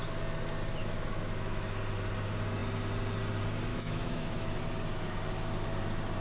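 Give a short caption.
Tractor engine running steadily under load, driving a trailed forage harvester, heard from inside the tractor cab.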